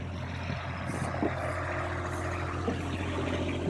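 Avant 528 compact loader's diesel engine running steadily under load, with a few light knocks.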